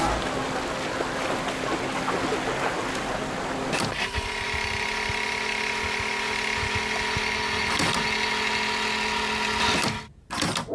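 Steady mechanical hum with a constant tone, like a running vehicle, broken by two sharp clicks. It cuts off abruptly near the end.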